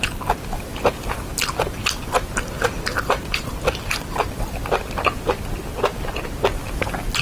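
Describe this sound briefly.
Close-miked chewing and crunching of a mouthful of rice bibimbap with crisp cucumber slices: a steady run of short, sharp, wet clicks.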